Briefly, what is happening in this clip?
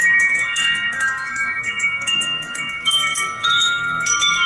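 Chimes ringing: many overlapping struck notes that ring on, over a few held tones.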